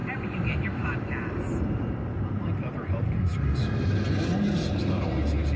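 Steady road and tyre rumble heard from inside a car cruising on a freeway, swelling slightly in the second half.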